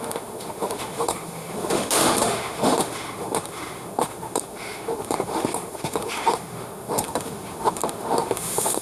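A string of irregular sharp clicks and knocks, a dozen or more, with short scuffling noises between some of them. A faint steady hiss comes in near the end.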